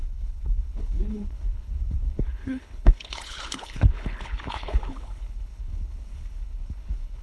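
A hooked carp thrashing at the water's surface while being played in, splashing for about two seconds midway, with two sharp knocks about a second apart.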